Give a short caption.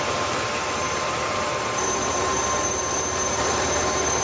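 Steady hissing machine noise from a steel-beam processing line.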